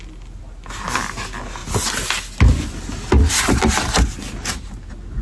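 Pages of a paper book rustling as they are turned, with two soft thumps from the book being handled about two and a half and three and a half seconds in.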